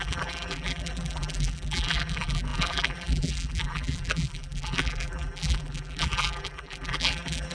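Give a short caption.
Irregular crunching and scraping of loose charcoal and earth being worked from a charcoal kiln, over a steady low rumble.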